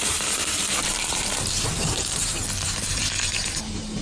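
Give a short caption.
Steady sizzling of a tomato, pepper and bean sauce in a frying pan, with a few small clicks of utensils.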